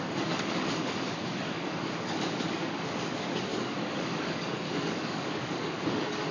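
New York City N train subway car running, heard from inside the car: a steady rumble and rattle from the moving train.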